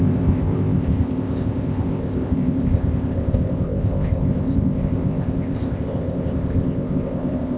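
Cummins Westport ISL G natural-gas engine and ZF automatic transmission of a New Flyer XN60 articulated bus, heard from inside the cabin while under way, with a steady low rumble. From about two and a half seconds in, a whine climbs slowly in pitch and grows louder as the bus pulls.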